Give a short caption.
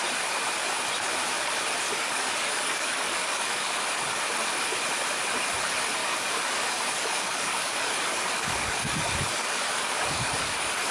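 Steady, even rushing noise like running water, with faint steady high tones held throughout.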